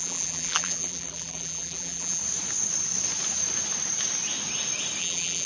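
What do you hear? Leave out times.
Forest insects shrilling steadily in two high-pitched tones.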